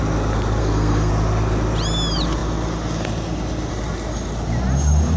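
Town street traffic: car engines running and passing, with one engine note climbing as a car pulls away near the end. About two seconds in there is one short high-pitched sound that rises and falls.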